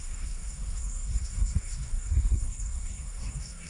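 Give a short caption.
Outdoor insect chorus: a steady high hum, with short trains of rapid chirps that come and go over it, and a low rumble underneath.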